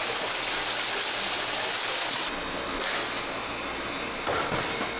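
Food sizzling on an iron griddle, a steady hiss that cuts off about halfway through. A quieter hum follows, with a few sharp clacks.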